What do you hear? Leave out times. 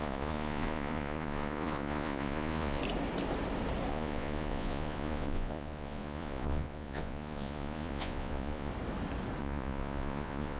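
Steady city road traffic with a low rumble.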